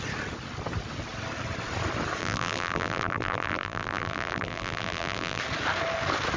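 Wind buffeting the microphone of a camera on a moving motorcycle, over the motorcycle's engine and road noise. The rush swells louder about two and a half seconds in and cuts off suddenly a second later.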